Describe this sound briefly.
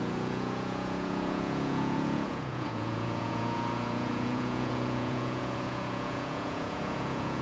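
BMW 330d race car's diesel engine heard from inside the cockpit at racing speed. The revs climb and fall back several times as the car accelerates, shifts and lifts through the corners, over a steady rush of wind and road noise.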